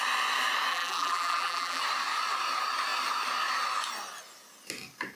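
Heat gun blowing a steady rush of hot air with a low hum. About three and a half seconds in it is switched off and its fan winds down, the hum falling in pitch. A couple of light clicks follow.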